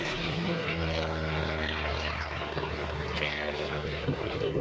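Propeller engine of a small single-engine aerobatic plane droning steadily overhead during its display, the pitch shifting slightly as it manoeuvres.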